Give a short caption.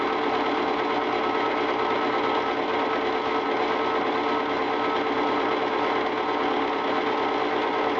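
Home-movie film projector running: a steady mechanical whir with a fast, even clatter from the film-advance mechanism.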